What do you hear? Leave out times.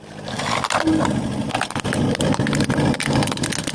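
Hard plastic toy vehicles cracking and crunching under a slowly rolling car tyre, in clusters of sharp snaps, with the car's engine running low underneath.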